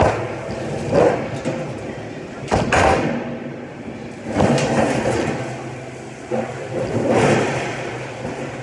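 Large thin sheet of metal being waved and flexed by hand, giving about half a dozen wobbling rumbles and rattles, over a steady shop hum.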